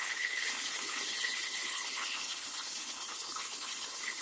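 Cumin seeds, a black cardamom and a cinnamon stick sizzling and crackling in hot oil in a karahi: a steady hiss that eases a little as the flame is turned right down.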